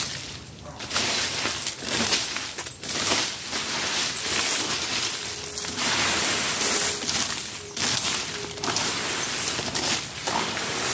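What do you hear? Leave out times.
Orange plastic fan rake scraping over dirt and sweeping dry leaves in repeated, irregular strokes, the leaves rustling with each pull.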